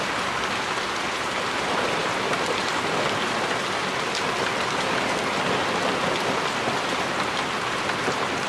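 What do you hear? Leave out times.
Steady rain falling on a parked car's roof and windscreen, with the odd louder drop ticking.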